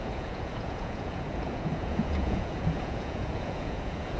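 Steady wash of sea surf on a rocky shore, with a few faint low knocks about two seconds in.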